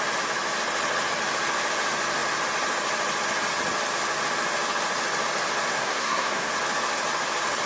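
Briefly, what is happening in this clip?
Rice combine harvester running steadily while it unloads grain through its auger into a truck: a constant mechanical drone of engine and running machinery, with steady hum tones and no change in speed.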